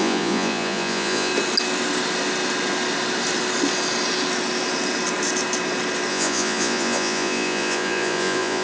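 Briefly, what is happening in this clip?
Steady electric machinery hum with several held tones.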